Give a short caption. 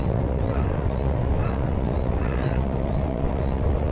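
Birds calling over a steady low outdoor rumble.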